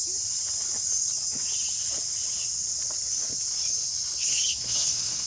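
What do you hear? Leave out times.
Steady, high-pitched drone of an insect chorus.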